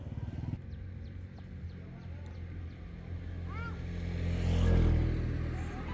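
A small engine running steadily, growing louder to its peak about five seconds in and then easing off. A few short high chirps sound about four seconds in.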